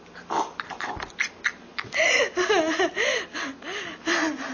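A person's wordless vocal sounds, wavering and bending in pitch for a couple of seconds, with short breaths and a couple of sharp clicks before them.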